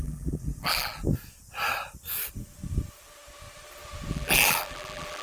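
A person breathing hard through a workout set: four short, forceful exhalations over about a second and a half, starting about half a second in, then a longer breath out near the end.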